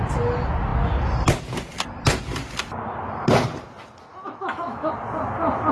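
Sharp explosive bangs of a car airbag being set off under a wooden board, three loud ones within about two seconds with smaller cracks between them.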